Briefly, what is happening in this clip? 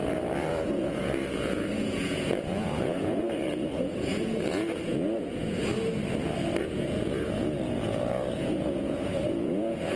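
Dirt bike engines, heard from a camera mounted on one of the bikes.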